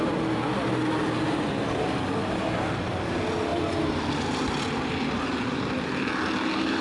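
A pack of race sport trucks running at speed on the track, their engines blending into a steady, continuous drone.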